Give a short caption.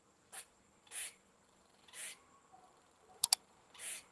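Eurasian red squirrel at a feeder.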